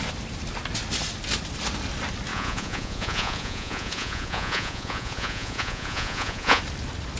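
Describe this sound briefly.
Wood fire crackling and popping in a small folding fire pit, with skewered sausages sizzling on the grate over the flames.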